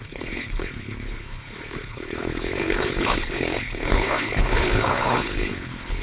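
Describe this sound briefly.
Pit bike engine revving hard, its pitch rising and falling over and over with the throttle as the bike is ridden over a dirt track, with a low rumble of wind on the microphone underneath.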